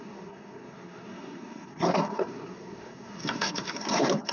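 Metal scrap parts being handled: a sharp clank about two seconds in, then a quick run of clicks and clinks from about three and a half seconds in.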